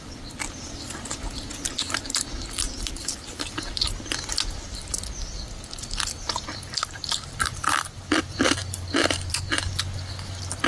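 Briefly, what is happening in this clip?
Close-up chewing and crunching of grilled rat meat and small bones.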